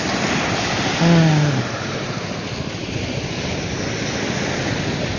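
Small waves breaking and washing up on a sandy beach, a steady wash of surf mixed with wind on the microphone. A person's voice is heard briefly about a second in.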